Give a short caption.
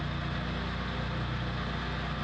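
Steady, unbroken hum of a pressure washer's engine running.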